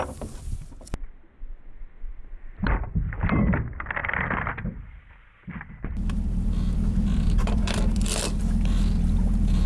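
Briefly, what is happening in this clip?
A metal boat hook knocking and scraping against a steel mooring ring on wooden decking, several separate times.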